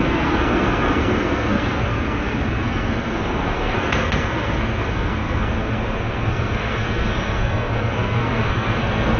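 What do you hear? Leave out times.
Boeing 777-300ER's GE90 turbofan engines running at taxi power as the airliner rolls along the taxiway: a steady rushing jet noise.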